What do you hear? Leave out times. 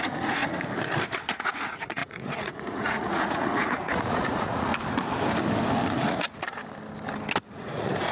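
Skateboards rolling on rough concrete, broken by repeated sharp clacks and knocks of boards popping, hitting the ledge and landing.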